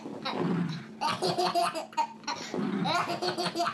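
Baby laughing hysterically, in several fits of rapid, breathless giggles with short pauses between them.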